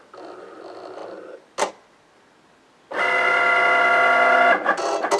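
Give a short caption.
Cricut cutting machine's motors whirring in short stop-start runs as the carriage and mat shuttle back and forth, its sensor light reading the printed registration marks before the cut.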